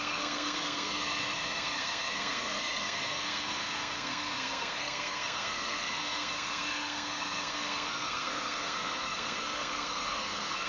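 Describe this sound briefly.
Handheld hair dryer blowing on hair being styled with a round brush.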